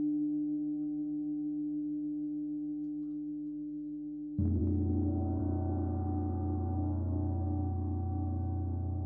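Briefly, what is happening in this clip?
Large hammered Tibetan gong ringing on one steady humming tone that slowly fades.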